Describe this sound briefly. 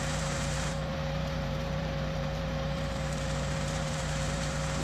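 Electric arc welding on steel.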